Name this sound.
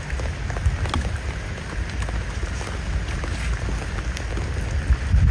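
golf club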